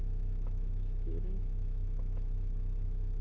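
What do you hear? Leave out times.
2014 Isuzu NPR diesel engine idling steadily, heard from inside the cab, with a few faint clicks. It is running normally at idle after its DPF/SCR derate fault codes were cleared.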